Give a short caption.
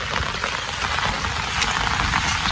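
Steady rain falling, heard as an even hiss with fine drop ticks.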